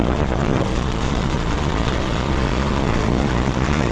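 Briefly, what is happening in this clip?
Wind buffeting the microphone over a motorcycle riding along a road, with the engine's low drone underneath.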